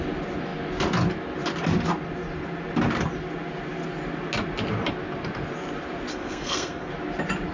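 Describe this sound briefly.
Sharp metallic clinks and knocks as diesel injector parts and hand tools are handled at a steel bench vise.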